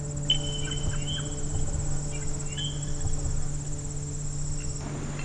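Insects chirring steadily in a high, continuous trill, with a couple of short rising whistles over it. A low steady hum sits underneath and drops out near the end.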